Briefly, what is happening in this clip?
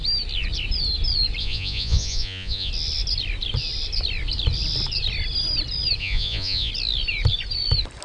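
Low rumble of a horse herd galloping over soft ground.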